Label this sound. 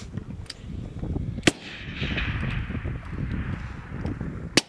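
rifle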